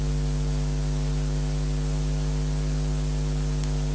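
Steady electrical mains hum with a hiss of static on the audio line, and one faint click near the end.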